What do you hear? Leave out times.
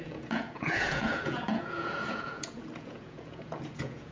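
A light switch and its stiff copper wires being handled at a wall box, a wire being bent around a terminal screw: scattered small clicks and taps of metal and plastic.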